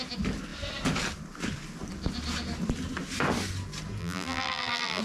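Goat or sheep bleating: a shorter call about three and a half seconds in, then a louder, quavering bleat near the end. A couple of light clicks come before them.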